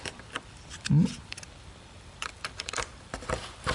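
Small plastic clicks and scrapes as a USB flash drive is worked into the USB port of an LED sign's controller box, with a brief hum from a person's voice about a second in.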